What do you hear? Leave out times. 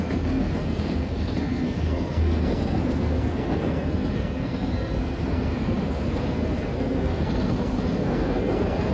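Freight train of autorack cars rolling steadily past: continuous wheel and car noise on the rails, with a low steady hum underneath.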